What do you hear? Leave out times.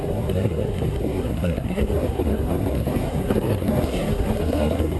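A motorcycle riding at road speed: the engine runs under heavy wind noise on the mount-mounted camera's microphone.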